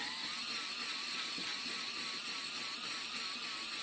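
DeWalt 20V cordless drill spinning a ball-type flex hone inside an oiled two-stroke snowmobile cylinder bore: a steady motor whine whose pitch wavers slightly, with a dense hiss of the abrasive balls scrubbing the cylinder wall. This is the honing pass that puts a crosshatch on the bore.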